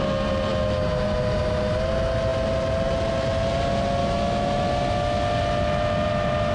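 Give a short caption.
An FPV quadcopter's brushless motors and propellers whine at a steady pitch over a constant rushing noise.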